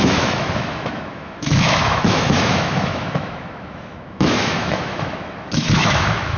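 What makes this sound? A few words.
fireworks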